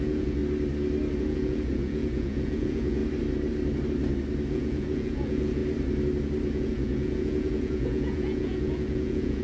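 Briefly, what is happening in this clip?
Suzuki Hayabusa inline-four engine idling steadily while it warms up, newly running after two years off the road.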